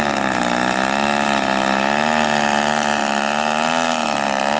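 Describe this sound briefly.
Two large-scale radio-controlled aerobatic planes' two-stroke gas engines running together, their pitch rising and falling with the throttle as the planes hover nose-up.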